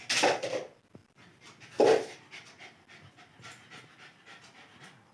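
Lhasa Apso puppy panting in quick, short breaths, about three to four a second. A few louder noises come in the first second, and one loud sudden noise about two seconds in.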